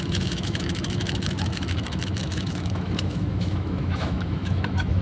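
A steady low rumble throughout, with light clicks and crackles of plastic packaging and utensils being handled.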